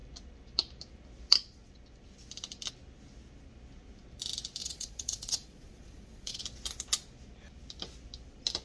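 Plastic Mini Brands capsule ball being opened by hand: scattered sharp clicks, then two crackly stretches of tearing, about four and six seconds in, as the plastic zip strip is pulled around the shell.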